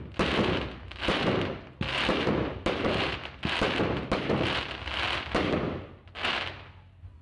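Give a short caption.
Fireworks display.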